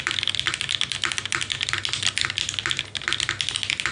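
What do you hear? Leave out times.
Continuous fast typing on an Iron165 polycarbonate-case custom keyboard with lubed Gateron Oil King linear switches on an ABS plate, no dampening, and GMK keycaps: a dense stream of key clacks.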